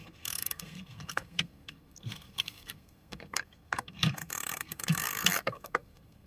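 Hand ratchet wrench clicking in irregular runs as it is worked back and forth on a bolt. The pawl ratchets without turning the bolt, because the ratchet is set to the wrong direction for tightening.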